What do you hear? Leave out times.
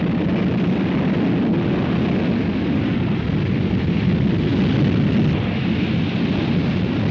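Loud, continuous roar of an Avro Vulcan bomber's four jet engines as it climbs away.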